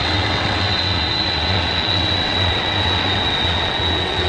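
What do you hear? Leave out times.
Airbus A300-600ST Beluga's turbofan engines running at low taxi power: a steady jet whine over a lower hum.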